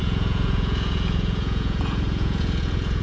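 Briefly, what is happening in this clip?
Hand tubing cutter being turned around a copper water pipe, with faint small clicks.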